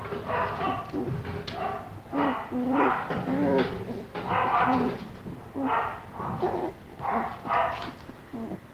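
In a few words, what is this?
puppy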